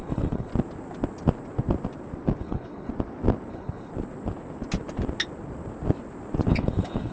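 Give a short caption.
Handling noise from fitting pads and straps onto an electric unicycle.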